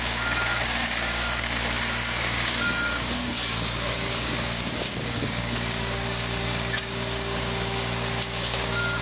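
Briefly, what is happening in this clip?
John Deere 35G compact excavator's diesel engine running steadily under work.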